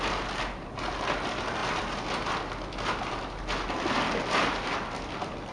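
A clear plastic bag crinkling and rustling in irregular bursts as a camera tripod is pulled out of it by hand.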